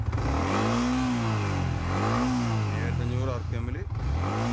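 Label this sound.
motorcycle engine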